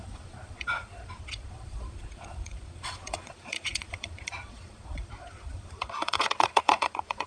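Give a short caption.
Small knocks and clicks as a white plastic three-pin switched wall socket is handled and pushed back into place.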